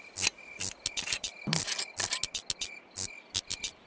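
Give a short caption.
Crickets chirping steadily in a night-time field.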